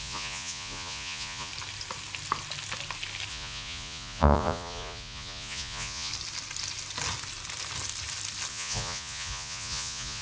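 Diced potatoes and ground beef with onions sizzling in a frying pan while a spatula scrapes the beef in from a bowl and stirs the mix, with many small clicks of utensil against pan. A single loud knock about four seconds in.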